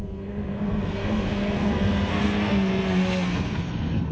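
Pickup truck driving past fast over loose desert sand: its engine runs at a steady pitch that dips slightly as it goes by, with a hiss of tyres throwing sand that swells, is loudest past the middle, and cuts off just before the end. Wind buffets the microphone throughout.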